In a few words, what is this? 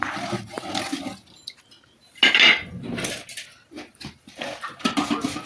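ladle in pot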